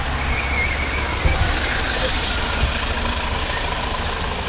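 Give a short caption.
Street background noise with a steady low rumble.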